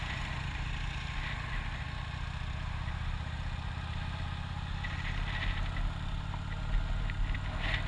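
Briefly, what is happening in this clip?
Motorcycle engine running at road speed, heard from the rider's seat with rushing wind over the microphone.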